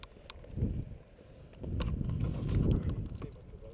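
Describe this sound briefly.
Low rumble of air and handling noise on the plane-mounted GoPro's microphone as the foam plane is held and turned by hand, with scattered small clicks and knocks.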